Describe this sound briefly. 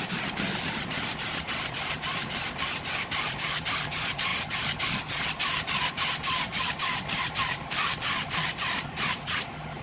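Paint being sprayed onto a plastic subwoofer enclosure: a spray hiss that comes in long bursts and stops briefly several times, over a steady mechanical hum.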